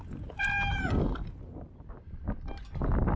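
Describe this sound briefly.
Mountain bike running down a rough, stony off-road track: tyres crunching over gravel and the bike rattling over bumps, with wind on the microphone.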